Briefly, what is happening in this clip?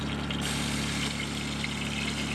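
An engine idling, a steady low hum of constant pitch.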